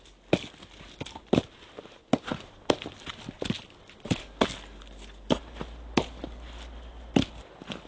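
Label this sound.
firewood logs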